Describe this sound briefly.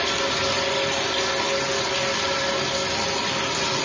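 Water running steadily into the bottom of a nearly empty toilet cistern, with a faint steady tone under the splashing.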